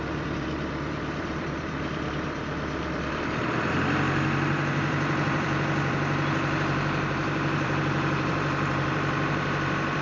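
Steady drone of running engines or pumps, with several held tones. A little under four seconds in, the low notes shift and the drone gets a little louder.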